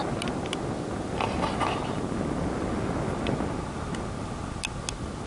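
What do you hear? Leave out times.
Steady wind noise from the airflow rushing past the camera microphone in paraglider flight, with a few sharp clicks scattered through it.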